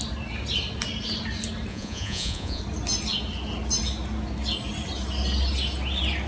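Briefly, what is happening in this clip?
Small songbirds chirping in quick, repeated short calls.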